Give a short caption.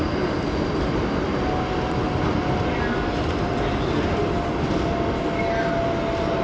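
New York City Subway 7 express train running at speed, heard from inside the car: a steady rumble of wheels on rail.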